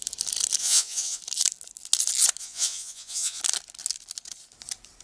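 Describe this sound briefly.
Foil Yu-Gi-Oh booster pack handled and torn open by hand.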